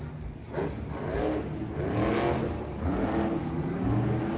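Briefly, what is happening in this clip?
Megalodon monster truck's supercharged V8 engine revving hard and easing off again and again, its pitch climbing and dropping with each blip of the throttle, as the truck jumps, spins and tears across the dirt.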